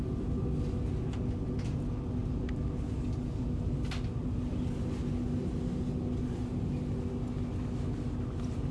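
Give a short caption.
Cabin noise inside a moving VR Pendolino (Sm3) tilting train at speed: a steady low rumble of the running gear with a steady hum on top.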